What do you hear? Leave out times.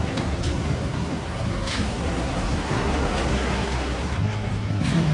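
Steady rain falling on a wet street, with the low rumble and tyre hiss of a car passing on the wet road.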